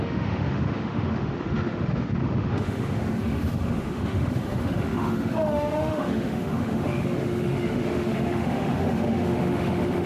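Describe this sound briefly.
Outdoor waterfront ambience.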